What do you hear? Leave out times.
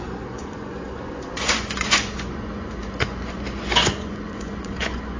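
Light kitchen handling as a baked bagel is taken from a toaster oven's tray with a wooden spatula and set on a ceramic plate.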